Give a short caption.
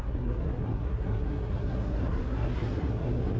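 Steady low rumble of a car driving on city streets: engine and tyre noise, with a few brief swells as other sounds rise and fall.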